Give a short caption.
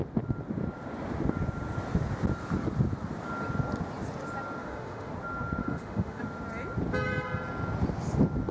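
Rumbling road and engine noise of a moving shuttle bus.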